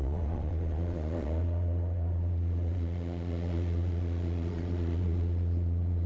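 Dash 8 Q300 turboprop engine and propeller heard from the cabin beside the wing, a loud, steady, deep propeller drone with engine noise over it, as the aircraft rolls down the runway under power.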